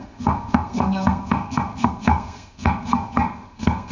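A kitchen knife chopping through firm peeled produce onto a thick wooden chopping board. The knocks come in a steady rhythm of about four a second, with a short break a little past halfway.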